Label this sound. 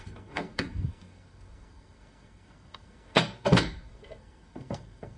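knocks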